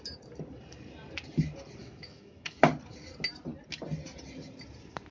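Wooden rolling pin rolling stiff dough thin on a round stone board, with a rumble of rolling and scattered sharp clacks as the pin knocks the board. The loudest clack comes about three seconds in. The sound cuts off suddenly near the end.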